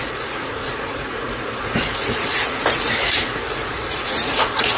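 Disposable nitrile gloves being pulled on: faint rustling and a few light clicks, with one sharp click about three seconds in.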